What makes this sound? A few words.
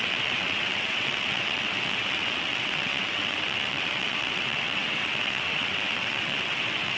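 pigeon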